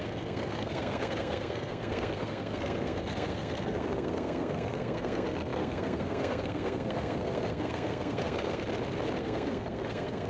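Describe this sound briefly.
Harley-Davidson Shovelhead V-twin motorcycle engine running while riding, under the rush of wind over the microphone.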